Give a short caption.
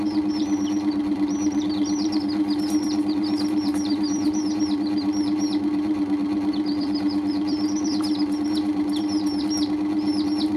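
Baby chicks peeping: quick, high, falling peeps in dense runs, thinning out now and then, over a steady low hum.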